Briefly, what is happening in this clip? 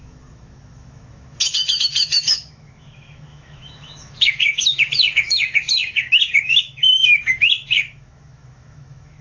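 Orange-headed thrush singing.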